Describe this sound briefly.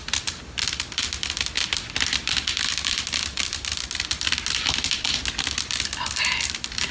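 Long acrylic fingernails tapping and scratching on a wood-look floor: a dense, steady run of quick clicks and scrapes.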